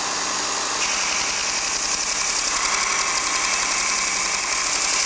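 Robert Sorby Pro Edge belt sharpener running steadily while the end of a forged-steel chisel is ground on the abrasive belt, throwing sparks. The steel-on-belt grinding sound comes in about a second in and holds, squaring the chisel tip by hand.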